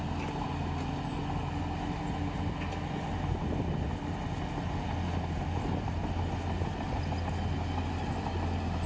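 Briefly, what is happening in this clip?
Shantui DH17 crawler bulldozer's diesel engine running steadily under load while pushing wet earth.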